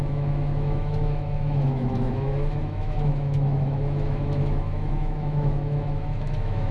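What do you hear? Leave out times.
John Deere 8600i self-propelled forage harvester running under load while chopping a grass windrow, heard from inside its cab: a steady deep engine and machinery drone with a layered hum.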